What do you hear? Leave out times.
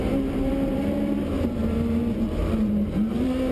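Supercharged BMW E30 race car's engine running hard, heard inside the stripped cabin. Its pitch holds mostly steady.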